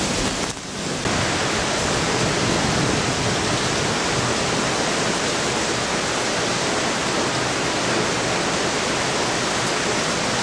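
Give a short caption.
Torrent of typhoon floodwater rushing and cascading over a concrete drop in a drainage channel, mixed with wind gusting on the microphone. The rush dips briefly a few times early on.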